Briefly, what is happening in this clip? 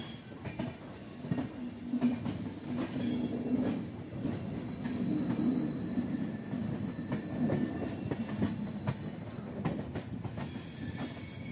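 Express train coaches running on the track, heard from an open coach door: a steady rumble with wheels clattering over rail joints and points.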